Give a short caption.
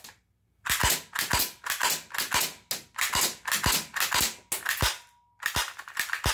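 Cheap spring airsoft pistol being cocked over and over.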